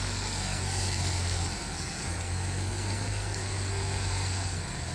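Vehicle engine idling, a faint, steady low hum that drops out briefly about two seconds in.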